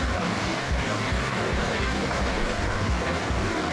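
Steady rushing of a flowing river, with irregular low thumps underneath.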